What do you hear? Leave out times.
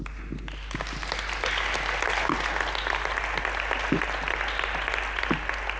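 Applause, many people clapping.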